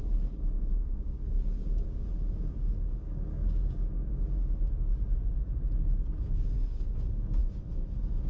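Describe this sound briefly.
A car driving along a road: a steady low rumble of road and engine noise with no break.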